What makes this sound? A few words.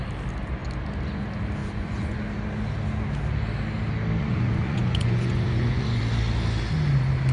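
engine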